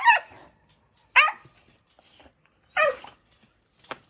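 A tan mixed-breed dog in a wire crate barking aggressively: three sharp bouts of barking about a second and a half apart, the first a quick double bark.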